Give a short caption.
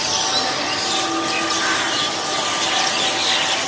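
A large flock of birds calling continuously as it circles overhead: a dense chatter of many short, overlapping high calls.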